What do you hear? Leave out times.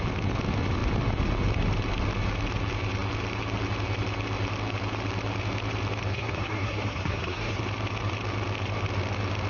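Multirotor drone's motors and propellers buzzing steadily, picked up by its onboard camera; the hum steps up and down in pitch a few times.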